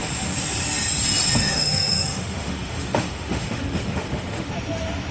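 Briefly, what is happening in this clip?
Passenger train in motion, heard from inside a carriage.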